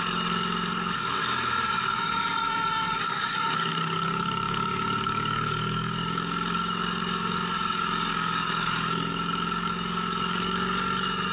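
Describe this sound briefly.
Motorcycle engine running on the move.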